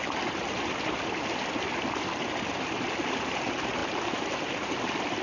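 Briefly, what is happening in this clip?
Small mountain creek swollen with rain, water rushing and splashing steadily over rocks and ledges.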